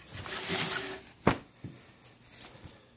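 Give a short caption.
Hands rummaging through items in a cardboard box: rustling of packaging and light knocks.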